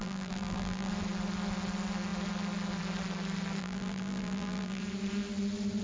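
Six-rotor hexacopter on DJI E310 motors and propellers, heard from on board, humming steadily with an airy rush of propwash and wind. The pitch rises a little near the end as the motors speed up.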